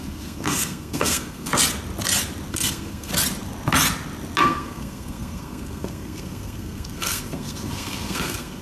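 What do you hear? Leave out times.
Knife dicing a tomato on a chopping board.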